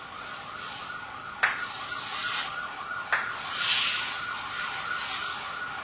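Chalk scraping across a blackboard while a bell curve is drawn, a steady high scratchy hiss with a thin steady tone in it, and a sharp tap as the chalk meets the board about one and a half seconds in and again at about three seconds.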